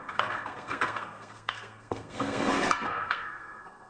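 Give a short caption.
Steel scraping and knocking against steel at a welded hinge under a sheet-steel tray, in uneven bouts that build and fade, with brief ringing knocks.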